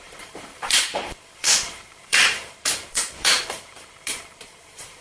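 A series of sharp hand slaps, about eight, irregularly spaced, each dying away quickly.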